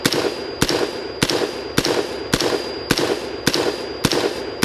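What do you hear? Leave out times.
A few metallic clicks as a magazine is seated in a Brownells BRN-Proto AR-15 replica rifle.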